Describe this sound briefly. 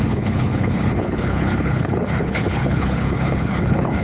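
Steady engine and road noise of a small passenger vehicle under way, heard from inside its cab.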